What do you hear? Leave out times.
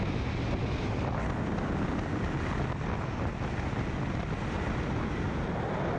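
Steady, loud wind noise on the microphone of a camera mounted outside a moving car, mixed with tyre and road noise at highway speed.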